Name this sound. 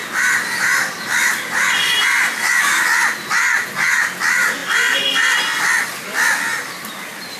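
crow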